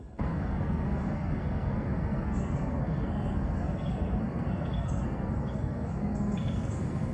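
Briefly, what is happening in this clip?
Outdoor garden ambience: small birds chirping in short repeated notes over a steady low rumble.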